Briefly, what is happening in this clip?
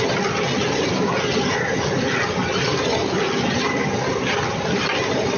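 Long metal ladle stirring thick mutton masala in a large aluminium cooking pot: a steady wet churning, with a few sharp clicks as the ladle knocks against the pot.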